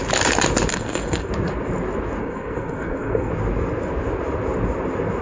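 A quick run of crinkling and clicking as a jewellery set is handled and brought out, lasting about a second and a half, then only a faint steady hiss.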